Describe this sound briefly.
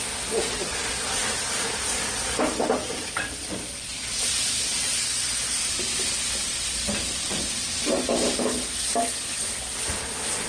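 Food frying in a hot pan.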